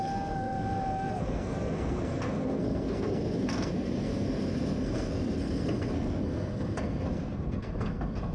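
Kumba's B&M steel roller coaster train climbing the chain lift hill: a steady clattering rumble of the lift chain and wheels, with a few sharp clicks. A steady tone sounds over it for about the first second and a half, then fades.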